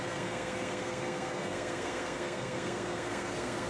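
125 hp hydraulic marine thruster running at power, its propeller churning the water into a white rooster tail: a loud, steady rush of machinery and churning water with a few held tones.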